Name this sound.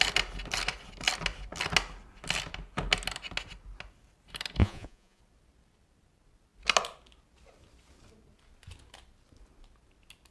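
ratchet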